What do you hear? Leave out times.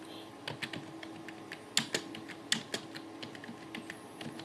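Typing on a computer keyboard: irregular runs of key clicks with short pauses between them, over a faint steady hum.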